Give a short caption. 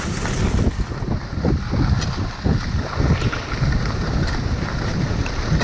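Wind buffeting an action camera's microphone during a downhill ski run, a loud continuous rush heaviest in the low end, with skis hissing and scraping over the snow.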